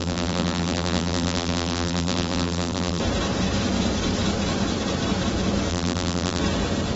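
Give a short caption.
Bass viols da gamba played with a soft, scratchy bow noise instead of clear notes, like pen scratching, over a faint steady low hum.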